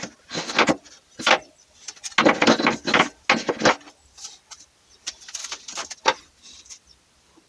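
Handling noise from a hand saw and tools on a plywood workbench: several clusters of short knocks and scrapes in the first half, a few fainter taps a little later, then quiet near the end.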